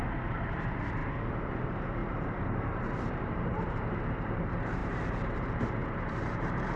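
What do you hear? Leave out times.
Steady low rumble of fire trucks' engines running, with faint voices mixed in.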